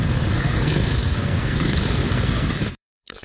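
Motorcycle engines idling and creeping in a queue of traffic, a steady low rumble with road noise. It cuts off abruptly about two and a half seconds in, leaving a brief, much quieter stretch.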